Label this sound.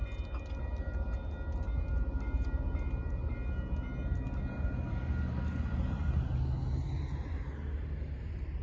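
crossing bell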